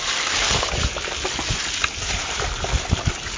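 Raw chicken pieces being mixed by gloved hands in marinade in a large metal pot: wet squelching with irregular short slaps and clicks.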